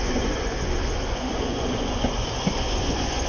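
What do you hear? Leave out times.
Class 185 diesel multiple unit passing and drawing away: diesel engine noise and rumble with scattered wheel clicks over the rail joints.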